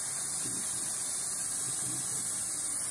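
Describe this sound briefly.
Oxy-acetylene welding torch flame hissing steadily as its oxygen is turned up, bringing it from a carburizing flame toward a neutral flame.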